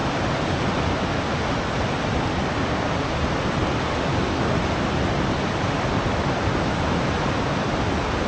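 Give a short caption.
Deschutes River rapids rushing steadily, a loud, even rush of fast water running high with spring runoff.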